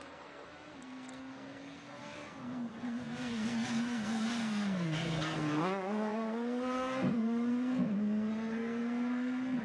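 Škoda Fabia S2000 rally car's engine coming in at high revs, its pitch falling as it brakes and slows for a corner about halfway. It then accelerates away through three quick upshifts, each heard as a sudden drop in pitch before it climbs again. It is loudest through the corner.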